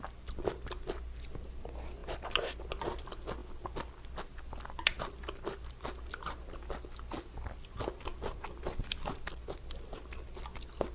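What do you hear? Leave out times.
Close-miked eating of pad thai (stir-fried rice noodles with shrimp): chewing and biting with a steady run of wet mouth clicks and crunches.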